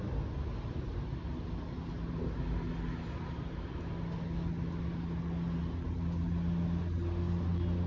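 Low rumble with a steady mechanical hum that grows stronger and louder through the second half.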